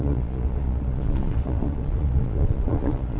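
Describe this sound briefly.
Steady low rumble of a moving passenger train, heard from inside the carriage.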